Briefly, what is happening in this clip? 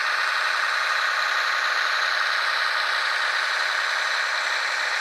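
Märklin 37730 model of a DB class 648.2 (LINT 41) diesel railcar, its sound decoder playing a running diesel engine through the model's small speaker, with the model rolling along the track.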